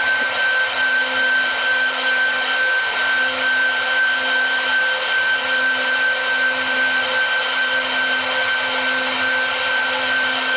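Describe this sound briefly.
Multi-head CNC router's spindles carving wood: a steady high-pitched whine over a constant hiss of the bits cutting, running unchanged throughout.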